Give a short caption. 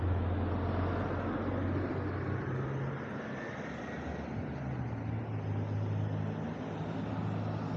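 Steady outdoor rumble of engine and traffic noise.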